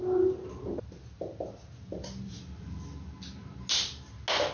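Sheets of paper being handled and swapped on a table: soft rustling, then three sharp paper snaps or slaps about half a second apart near the end.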